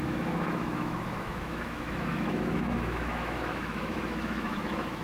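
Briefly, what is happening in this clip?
Engine noise from passing motor vehicles, rising and falling in several swells over a steady background hum.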